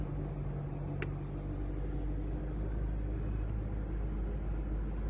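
Cabin noise of a moving Toyota car: a steady low engine and road rumble with an even hum. A single short tick about a second in.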